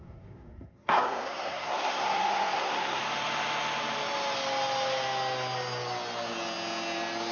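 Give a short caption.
A few short knocks as the vise is clamped on a steel pipe.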